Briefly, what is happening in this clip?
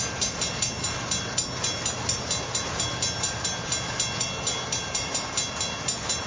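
Freight cars rolling past a grade crossing.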